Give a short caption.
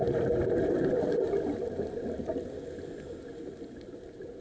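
Scuba diver breathing through a regulator underwater.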